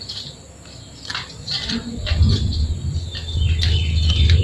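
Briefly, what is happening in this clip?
Indian ringneck parakeets giving short, scattered high chirps.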